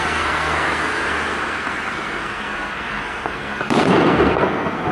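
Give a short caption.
New Year's Eve fireworks: a continuous din of rockets and firecrackers going off, swelling and fading, with scattered sharp cracks.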